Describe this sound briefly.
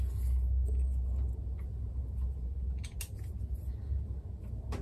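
Small metal parts clicking and clinking as they are handled and set down on a wooden workbench: a dozen or so sharp, scattered clicks over a low steady hum.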